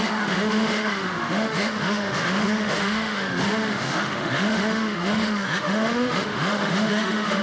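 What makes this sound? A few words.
dirt bike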